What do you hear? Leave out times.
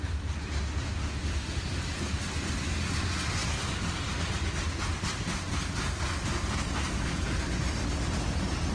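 Loaded freight train of coke hopper cars passing close by, with steel wheels clicking over the rail joints and a heavy low rumble.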